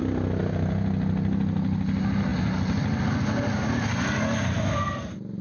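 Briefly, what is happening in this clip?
ATV engines revving as the quads work through mud, their pitch rising and falling.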